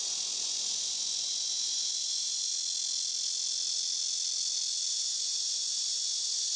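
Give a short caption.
Blackish cicada (Cryptotympana atrata) singing.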